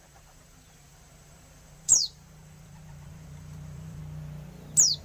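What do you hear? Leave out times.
Female white-eye (pleci) calling.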